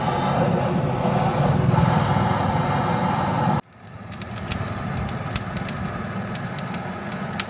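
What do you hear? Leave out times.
Handheld butane canister torch burning with a steady rushing hiss as its flame is held against charcoal to light it, breaking off abruptly a few times. In a middle stretch, many sharp crackles sound over the hiss.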